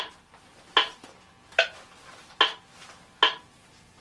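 Metronome clicking a steady beat at 73 beats a minute, five evenly spaced clicks.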